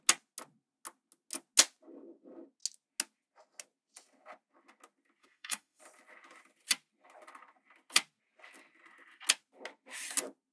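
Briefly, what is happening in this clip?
Small magnetic balls clicking as they snap together. The sharp clicks come at irregular spacing, with a few short stretches of softer clattering as strips of balls are pressed and rolled into place.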